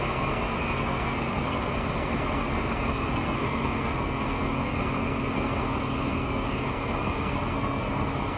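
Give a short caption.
Large farm machine engine running steadily.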